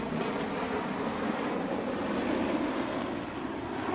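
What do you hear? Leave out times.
F-22 Raptor jet fighter's twin Pratt & Whitney F119 turbofans roaring in a flyby.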